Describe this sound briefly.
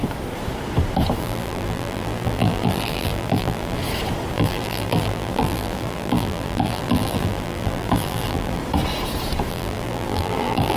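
Stylus pen tapping and stroking on the glass of a Wacom Cintiq pen display while shading.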